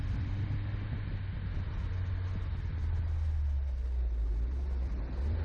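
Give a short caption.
Small 4x4 off-roader's engine running at low, steady revs while it drives slowly through snow, heard close up from over the hood.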